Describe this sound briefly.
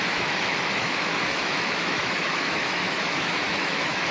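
Heavy rain pouring down hard: a steady, even hiss of a downpour with no let-up.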